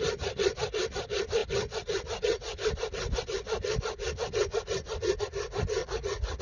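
Silky Pocketboy 170-10 folding pruning saw cutting through a 3 cm dry wood branch in quick, even back-and-forth strokes, about five or six a second.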